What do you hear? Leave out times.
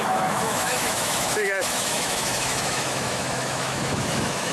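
Classic car and pickup engines running as vehicles drive past, in edited clips: first a steady low engine rumble.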